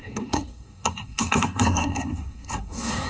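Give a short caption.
Irregular small clicks, taps and rustles of hands and a screwdriver working wires into the screw terminals and plastic housing of a fire alarm speaker strobe.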